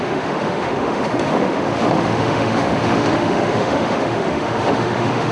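Steady running noise of a vehicle heard from inside, with a low engine hum and the odd small knock from the rough road.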